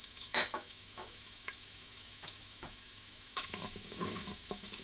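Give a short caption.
Sliced onion frying in hot oil in a pot, sizzling steadily.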